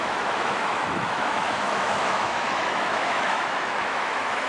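Steady street traffic noise, with wind on the microphone.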